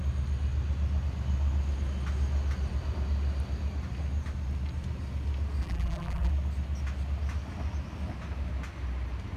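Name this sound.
train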